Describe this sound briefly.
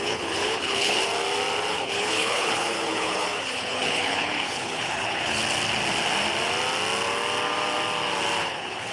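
Several demolition derby cars' engines revving hard, their pitch rising and falling over and over as the cars accelerate and back off on the dirt, several engines heard at once.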